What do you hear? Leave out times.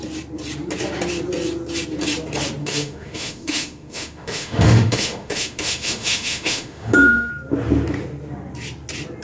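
Flat paintbrush bristles scrubbing a wet finish onto cut plywood.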